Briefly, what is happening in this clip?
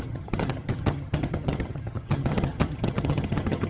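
Big aerial fireworks display.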